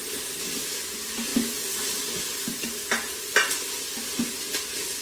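Onions frying in oil in a pan with a steady sizzle, stirred with a spoon that knocks and scrapes against the pan now and then. Two sharp clinks come about three and three and a half seconds in.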